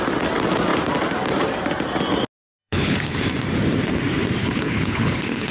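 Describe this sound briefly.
Fireworks display: a continuous din of bangs and crackling from many shells bursting at once.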